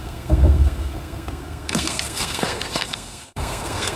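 Handling noises around the car's dashboard: a dull low thump about half a second in, then a scatter of light clicks and knocks, cut off abruptly near the end.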